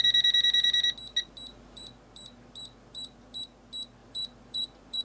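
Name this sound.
multimeter beeper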